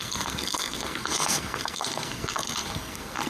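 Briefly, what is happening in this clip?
A Kerry beagle crunching and chewing almonds.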